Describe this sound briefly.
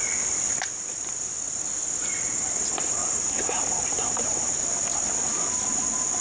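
Steady high-pitched insect chorus in summer woods.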